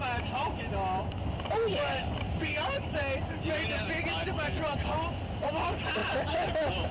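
Several people talking and laughing over one another inside a moving vehicle, with steady road and engine noise underneath.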